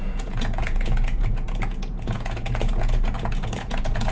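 Typing on a computer keyboard: a quick, uneven run of key clicks over a low steady hum.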